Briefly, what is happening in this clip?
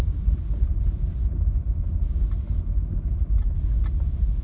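A Renault Clio IV dCi 90 driving, heard from inside the cabin as a steady low rumble of tyre and road noise with the engine underneath, broken by a few faint clicks.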